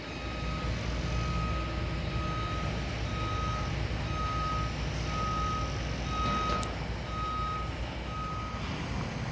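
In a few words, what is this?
backup alarm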